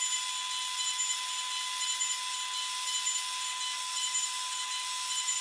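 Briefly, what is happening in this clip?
CNC engraving spindle running at 24,000 rpm with a 0.5 mm V-bit cutting into brass: a steady high whine with light, uneven cutting noise over it.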